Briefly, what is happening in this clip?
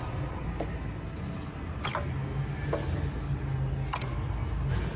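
Renault Megane engine running loudly.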